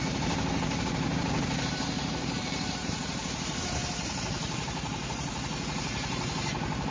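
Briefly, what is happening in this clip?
Engine-driven homemade band sawmill running steadily while its blade cuts lengthwise through a teak log.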